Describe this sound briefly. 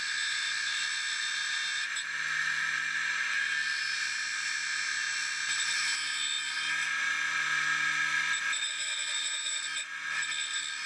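Small electric grinder running with a steady high whine and a grinding hiss as a steel lathe cutoff tool is held against its thin wheel, grinding down the cutter's seat to take a new brazed carbide tip.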